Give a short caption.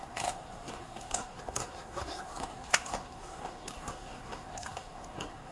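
Close-miked chewing and crunching of crisp raw vegetables, with scattered sharp bites.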